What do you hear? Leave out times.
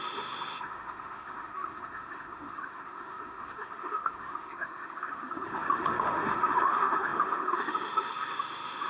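Underwater scuba breathing through a regulator.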